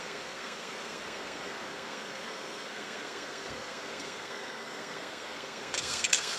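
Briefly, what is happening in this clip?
Steady, even hiss of airflow and air-conditioning on a Boeing 737NG flight deck on final approach.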